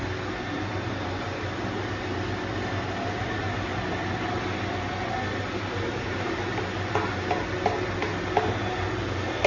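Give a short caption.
Several Roomba robot vacuums running together on a tile floor: a steady whirring of motors and brushes.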